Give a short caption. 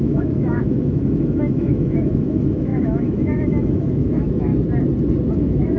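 Steady jet-airliner cabin noise, a loud low roar of engines and airflow heard from a window seat. Faint, unintelligible voices come and go beneath it.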